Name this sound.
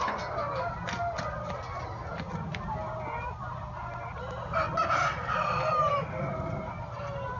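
poultry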